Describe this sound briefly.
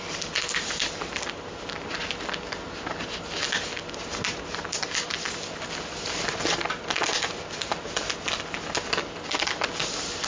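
A sheet of origami paper being folded into a mountain fold and creased by hand: intermittent crinkling and rustling with scattered sharp crackles.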